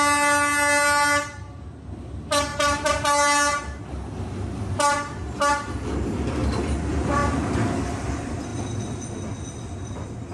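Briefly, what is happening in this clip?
Diesel locomotive horn.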